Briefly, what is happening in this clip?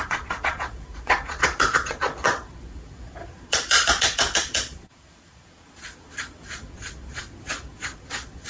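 Slime being squished and kneaded by hand.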